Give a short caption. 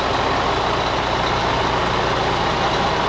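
Scania P400 tipper truck's six-cylinder diesel engine idling steadily, heard close up.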